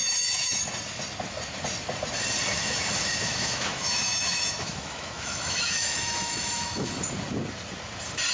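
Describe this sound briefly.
Freight train cars (covered hoppers and tank cars) rolling past with a steady rumble and clatter of wheels on rail.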